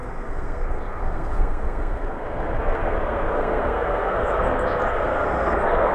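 Airbus A380 with four Rolls-Royce Trent 900 turbofans taxiing at low thrust: a steady jet rush over a low rumble, growing louder in the second half as the aircraft comes closer.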